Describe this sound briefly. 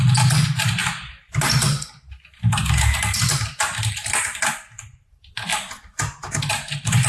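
Typing on a computer keyboard: bursts of rapid keystrokes separated by short pauses.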